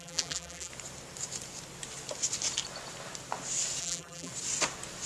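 Nitrile-gloved hands handling small pump parts and O-rings on a workbench: faint rustling and scattered light clicks, with a few louder rustles in the second half.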